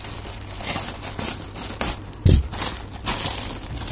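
A shipping parcel's packaging being crinkled and torn open by hand in a run of irregular crackles, with one thump about two and a half seconds in.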